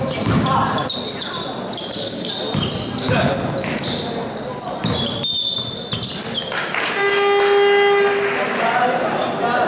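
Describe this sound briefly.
Indoor basketball game: the ball bounces on the hardwood court amid players' shouts, all echoing in a large gym.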